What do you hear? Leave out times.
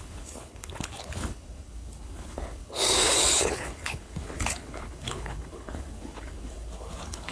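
Close-up eating sounds: a man biting and chewing pork curry with rice eaten by hand, with many short wet mouth clicks and smacks.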